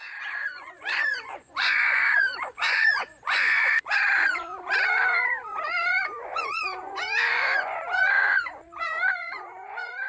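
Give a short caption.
Newborn puppy whimpering and crying in high, wavering yelps, one after another.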